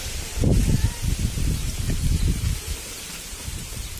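A heavy thump about half a second in, then a couple of seconds of low crackling rustle that dies away. This is the sound of leaves and branches brushing against a handheld phone as it moves through a mango tree.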